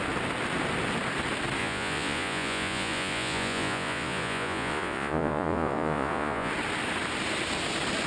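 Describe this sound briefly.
Steady rush of air over the onboard camera's microphone on a radio-controlled flying wing in flight, with a faint steady whine from its pusher propeller underneath.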